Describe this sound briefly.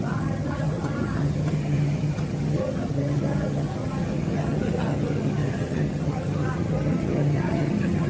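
Chapli kababs deep-frying in a wide karahi of fat, a steady sizzle of bubbling oil, heard under nearby voices and street traffic noise.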